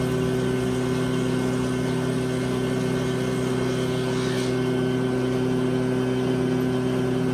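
A steady machine hum at a low, even pitch that does not change.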